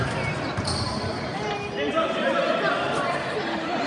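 A basketball being dribbled on a gym's hardwood floor, bouncing repeatedly, with voices in the hall behind it.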